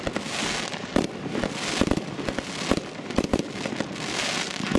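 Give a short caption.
Aerial fireworks shells bursting in rapid succession: dense sharp bangs and crackling.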